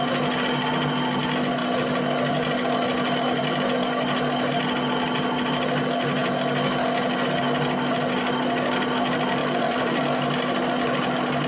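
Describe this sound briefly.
HP 7585B pen plotter drawing a field of dots: the pen tapping down and lifting in quick succession as the carriage and paper drive shift it between dots, a fast, even mechanical chatter over a constant hum.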